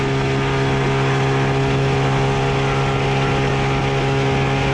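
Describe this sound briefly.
Hangkai 12 hp outboard motor running at a steady cruising speed, with the hull splashing through the water and the wake hissing behind it.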